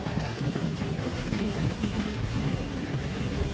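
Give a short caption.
Steady rushing wind noise on a microphone riding a moving dog sled, mixed with the hiss of the sled's runners sliding over snow as the dog team pulls.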